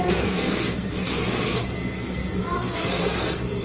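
A handheld spray can hissing onto hair in three short bursts, each under a second long.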